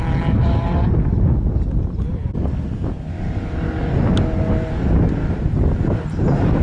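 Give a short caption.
Rally cars' engines revving hard on a tarmac special stage as they accelerate out of a hairpin, the note stepping up and down through gear changes.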